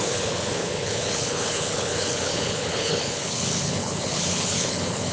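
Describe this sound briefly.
Steady hissing, with a faint hum underneath.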